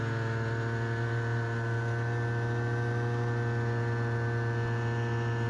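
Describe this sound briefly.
Scooter moped engine held at steady high revs during a burnout, the rear tyre spinning on the spot on asphalt.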